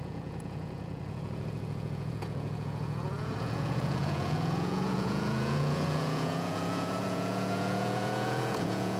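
Yamaha MT-10's crossplane inline-four on an Akrapovič exhaust, running low and steady, then accelerating. Its pitch climbs quickly from about three seconds in and keeps rising slowly after that, with a brief dip near the end.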